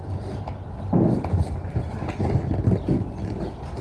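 Irregular knocks and scrapes of a cardboard package being handled and worked open by hand, the loudest knock about a second in.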